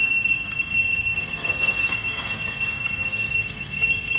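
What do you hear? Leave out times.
Steady high-pitched drone of forest insects, several pitches held without a break. Over it come scattered snaps and knocks of sticks being cut and handled for a small wood fire.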